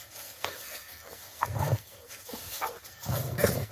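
Dogs growling while they scuffle: a short low growl about two seconds in, then a longer growl starting near the end.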